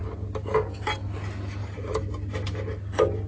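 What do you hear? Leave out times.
Steady low electrical hum from running equipment, with a dozen irregular sharp clicks and knocks over it.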